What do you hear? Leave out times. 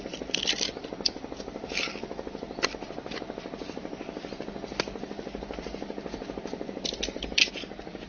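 A motor engine runs steadily with an even, pitched drone.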